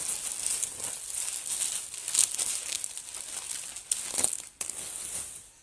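Clear plastic bag crinkling loudly as it is handled, a dense run of crackles with louder bursts about two and a half and four and a half seconds in, dying away near the end.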